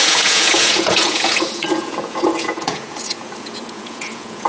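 Small clicks and wet taps of a paring knife cutting a peeled tomato held in the hand, with one sharper tap about a second in. A hiss fades out over the first second or two.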